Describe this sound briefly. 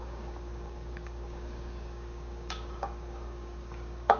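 Chopsticks clinking against a small dish and the pan as pieces of simmered daikon and chicken are served: a few light clicks.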